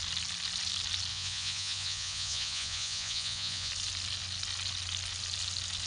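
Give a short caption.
Steak frying in a Lodge cast-iron skillet over a wood fire: a steady sizzle with the steak on its flipped side.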